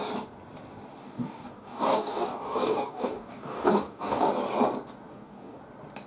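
Slurping miso soup from a bowl held to the mouth: a noisy slurp right at the start, then several more short slurps and sips between about one and a half and four and a half seconds in.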